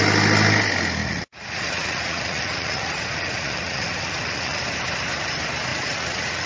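A motor vehicle's engine running loud with a low hum for about two seconds, then cutting off abruptly into a steady rushing background of road and engine noise, which breaks off briefly near the end.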